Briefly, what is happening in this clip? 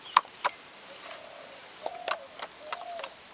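A string of sharp clicks and taps as hands work the potato filling, with hens clucking faintly in the background.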